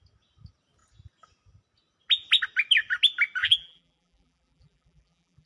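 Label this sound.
bulbul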